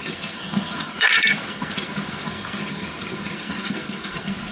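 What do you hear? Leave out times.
A thin stream of water pours into a metal pot, filling it: a loud, even splashing with a steady ringing tone.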